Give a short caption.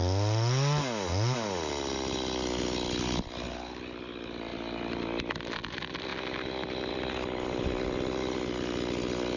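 Two-stroke top-handle chainsaw cutting through the trunk of an anjili tree.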